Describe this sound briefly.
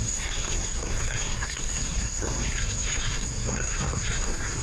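A cat eating treats from a hand, with many small chewing and licking clicks. Behind it runs a steady high insect drone.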